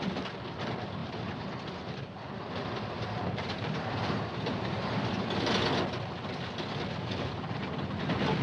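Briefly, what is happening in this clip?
Lorry engine running as the truck drives, heard from inside the cab over a steady road rumble; its pitch rises and falls as the engine speed changes.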